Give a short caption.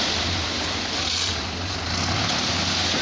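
Dump truck's engine running steadily while its raised tipper bed unloads sand, with a steady hiss over the low engine hum.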